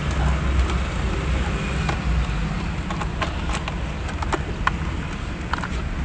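Small sharp plastic clicks and rattles of wiring connectors and dashboard trim being handled, scattered through the middle of the clip, over a steady low rumble.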